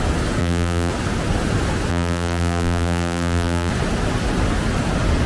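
Mountain waterfall and its stream rushing steadily over rock ledges and stone steps: an even, unbroken rush of falling water.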